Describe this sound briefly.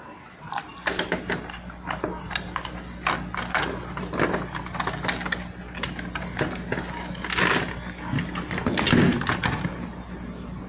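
Irregular clicks and knocks of plastic housing parts being handled and pulled apart while the ironing station's cover is taken off.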